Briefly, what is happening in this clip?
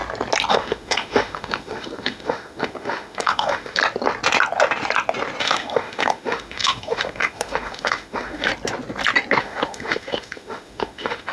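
Close-miked chewing and lip-smacking of a man eating paratha and curry with his fingers.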